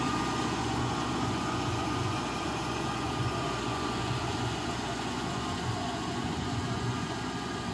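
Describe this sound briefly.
New Holland 7056 4WD tractor's diesel engine running steadily under load while its rear rotavator churns flooded paddy mud, with a steady whine from the drive.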